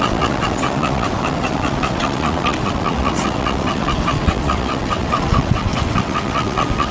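A dog panting steadily, about four or five breaths a second, over a low outdoor rumble of traffic and wind.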